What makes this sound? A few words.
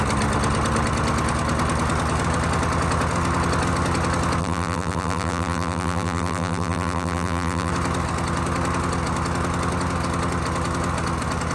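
lawn mower engine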